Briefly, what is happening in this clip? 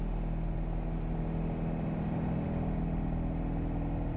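Light aircraft's engine and propeller at full takeoff power, heard from inside the cockpit.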